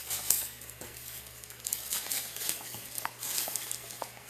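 Thin plastic courier pouch being cut with scissors and then crinkling and rustling irregularly as it is pulled apart by hand, with one sharp snip-like click about half a second in.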